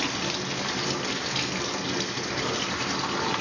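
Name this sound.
water tap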